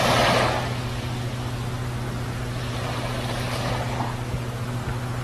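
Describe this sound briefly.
Small waves washing among floating slush ice at the shoreline.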